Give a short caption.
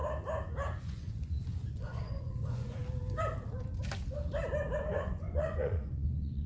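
A dog barking repeatedly in several quick runs of barks.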